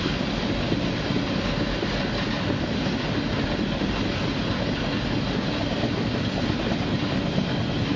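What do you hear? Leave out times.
Freight train rolling along, heard from aboard a car: a steady loud rumble of steel wheels on the rails, with a faint high wheel squeal coming and going.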